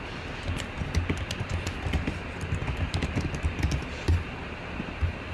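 Typing on a computer keyboard: a run of irregular key clicks lasting about three and a half seconds, with one louder click a little after three and a half seconds in, then a couple of scattered taps.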